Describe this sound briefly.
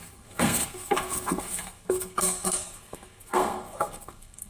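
Wooden chopsticks turning flour-coated chicken wings in a stainless steel pan: faint scraping and irregular light clicks of the chopsticks against the metal, with soft knocks as the pan is tilted.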